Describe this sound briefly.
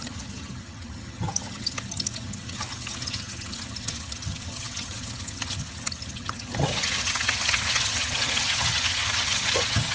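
Garlic sizzling in hot oil in a nonstick wok, stirred with a spatula that clicks against the pan now and then.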